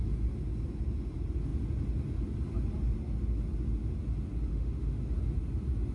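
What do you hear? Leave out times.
Steady low rumble of engines and airflow heard inside a Boeing 737 cabin.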